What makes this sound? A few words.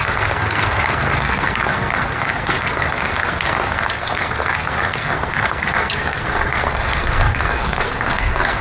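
applause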